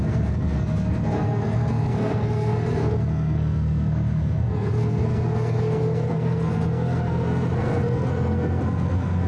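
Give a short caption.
Škoda 14Tr trolleybus heard from inside the passenger cabin.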